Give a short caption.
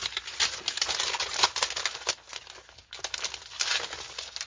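Plastic packaging crinkling and rustling in irregular bursts as a clear plastic sleeve holding stencil sheets is handled and turned over on top of plastic mailer bags.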